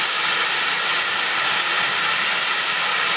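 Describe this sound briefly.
SECR C Class 0-6-0 steam locomotive standing with steam hissing steadily and loudly.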